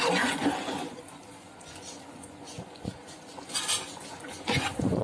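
A spoon scraping and clattering against a metal cooking pot as thick chicken masala is stirred, in short spells with a quieter stretch in the middle.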